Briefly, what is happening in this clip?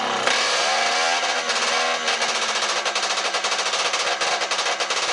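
Fichtel & Sachs Stamo 202 single-cylinder two-stroke stationary engine running.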